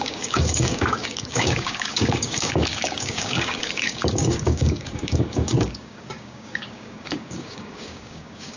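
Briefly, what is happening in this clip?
Hands kneading chicken thigh pieces in marinade and chicken stock in a stainless steel bowl.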